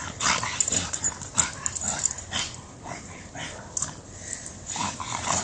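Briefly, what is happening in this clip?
Bulldog playing with a football in snow: her heavy breathing and the crunch of snow as she noses and rolls the ball.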